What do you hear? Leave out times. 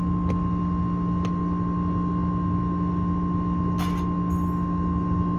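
Steady mechanical hum at a constant pitch over a low rumble, with a few light clicks and knocks of handling.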